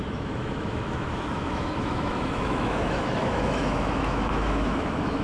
tram line 1+2 u-turn here. spring sunday morning ambience in front of marine academy. sounds of the harbour in the background
Tallinn, Estonia